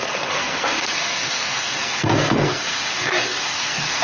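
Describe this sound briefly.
Sponge gourd chunks sizzling in a hot metal wok.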